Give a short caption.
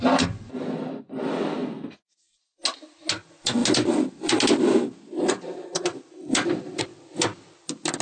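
Small magnet balls clicking and snapping together as slabs of them are set down and joined on a tabletop: sharp, irregular clicks.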